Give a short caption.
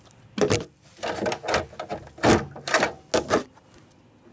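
Parts of a Nuova Simonelli Oscar espresso machine's top being handled: irregular knocks, clicks and rubbing of plastic.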